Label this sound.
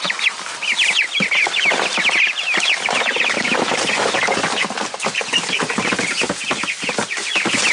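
chicks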